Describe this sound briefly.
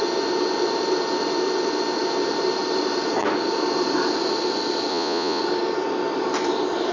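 Steady hiss of a scratch-started TIG arc from a small 110-volt inverter welder, fusing an eighth-inch overlapped plate joint at about 80 amps.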